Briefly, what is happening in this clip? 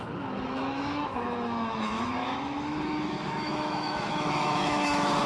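Competition drift cars running one after another at high revs, the engine note repeatedly climbing and dropping as the throttle is worked through the slide, over tyres screeching in smoke.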